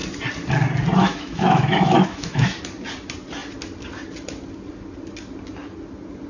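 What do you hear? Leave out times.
A dog making drawn-out, wavering vocal sounds.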